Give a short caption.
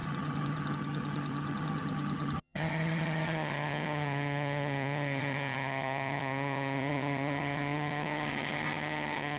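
Turbocharged Audi TT RS 2.5-litre inline five-cylinder running on an engine dyno.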